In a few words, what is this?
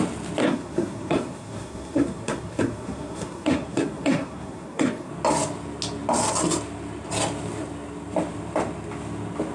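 spatula stirring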